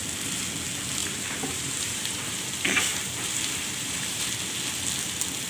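Okra, onion and curry leaves sizzling steadily as they stir-fry in a non-stick frying pan, with one louder spatula stroke about two and a half seconds in.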